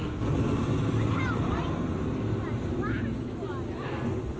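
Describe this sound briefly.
Ride show soundtrack of a forest after a storm: a steady low rumble.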